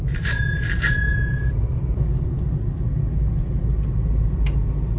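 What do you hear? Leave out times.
Car cabin noise while driving on a snow-covered road: a steady low rumble of tyres and engine.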